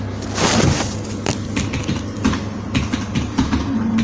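Scattered light clicks and knocks, with one sharper click about one and a half seconds in, over a steady low hum.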